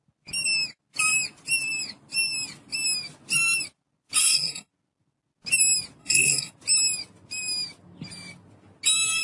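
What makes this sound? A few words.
animal call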